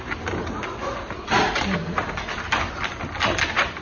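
Dog whining briefly in a wire crate, one short falling whine about halfway through, with several sharp clicks as he moves about in the crate.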